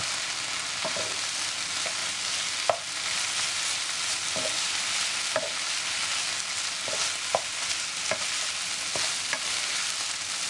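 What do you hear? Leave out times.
Rice vermicelli with long beans frying in a nonstick pan, a steady sizzle, while a wooden spatula stirs and tosses it with many light scrapes and taps against the pan.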